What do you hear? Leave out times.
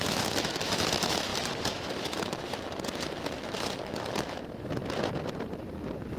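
Wind buffeting the microphone of a phone filming from a moving vehicle: a loud, fluttering rush.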